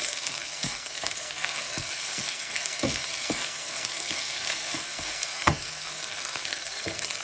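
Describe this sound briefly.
Egg noodles and scrambled egg sizzling in a nonstick frying pan while a plastic spoon stirs them, scraping and knocking against the pan.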